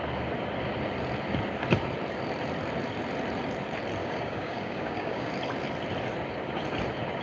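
Steady outdoor background noise, a faint even rush, with one sharp click about two seconds in and a few more clicks near the end.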